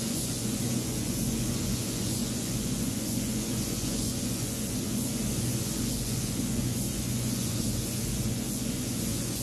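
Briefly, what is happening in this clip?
Gravity-feed paint spray gun hissing as compressed air atomises paint onto a car bumper.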